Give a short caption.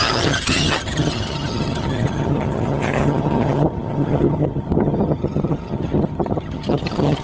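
Radio-controlled short-course truck speeding off across rocky dirt: its motor whine climbs in pitch as it accelerates, with a dense crackle of gravel and dirt under the tyres.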